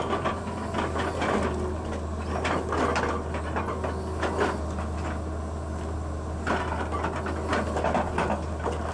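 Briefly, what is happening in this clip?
Hydraulic rock breaker on a Tata Hitachi excavator hammering rock: rapid repeated blows that come in spells with short pauses, over the steady drone of the excavator's diesel engine.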